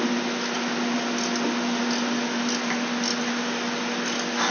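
Ratcheting wrench clicking as it turns a stud extractor to back a broken exhaust manifold stud out of the cylinder head; faint, irregular clicks over a steady low hum.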